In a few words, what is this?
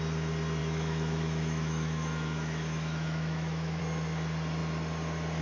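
tractor engine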